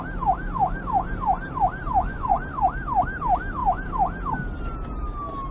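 Siren in a fast yelp, about two and a half rising-and-falling whoops a second, over a steady low rumble. About four and a half seconds in it changes to one long, slowly falling tone.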